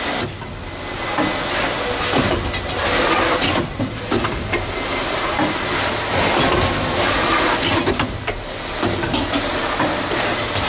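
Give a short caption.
Automatic CNC screen printing machine for goblet wineglasses running: a steady mechanical noise with frequent irregular clicks and clacks from its moving parts, and a faint steady high tone.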